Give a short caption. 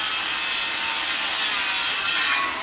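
Corded circular saw cutting through wooden pallet boards.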